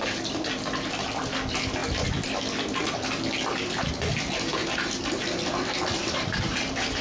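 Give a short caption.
Small fountain jet in a lily pond splashing back onto the water, a steady patter of falling droplets.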